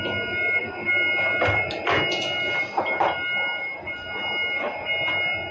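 Overhead crane running, heard from inside its cab: a steady whine of several held high tones over a machinery rumble, with two sharp metallic clanks about one and a half and two and a half seconds in.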